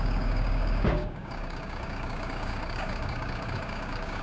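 Heavy vehicle engine running steadily, with a thin high whine over it. There is a single knock about a second in, and the sound eases slightly soon after.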